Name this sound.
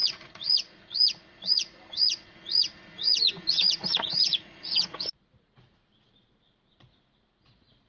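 chick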